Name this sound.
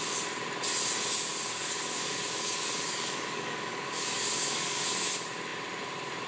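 spray gun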